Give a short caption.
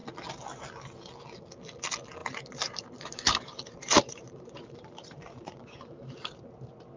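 Foil trading-card pack wrappers being torn open and crumpled by hand: irregular crackling and tearing rustles, with a couple of brief pauses.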